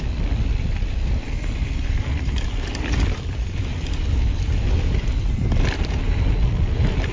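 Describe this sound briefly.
Mountain bike riding fast down a dirt trail: tyres rolling over the dirt, with frequent small clicks and knocks of the bike rattling over bumps, over a constant rumble of wind on the microphone.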